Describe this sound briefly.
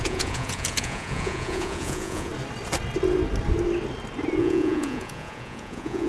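A flock of domestic pigeons cooing.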